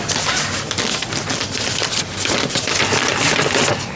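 A folded paper letter being handled and opened out, with quick, irregular rustles and crinkles that stop shortly before the end.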